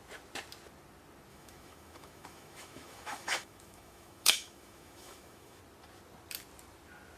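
Small sharp clicks and taps as a shift cable housing is worked into a Shimano Sora rear derailleur's barrel adjuster, about six in all, the loudest a crisp click about four seconds in.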